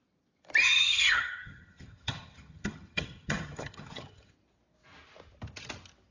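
A loud, high-pitched scream of the shark-puppet voice about half a second in, dropping in pitch as it ends, followed by a quick run of knocks and thumps and softer handling thuds.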